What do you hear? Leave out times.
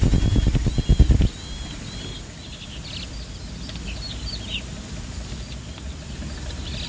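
Small birds chirping in short, scattered calls over a steady low outdoor rumble.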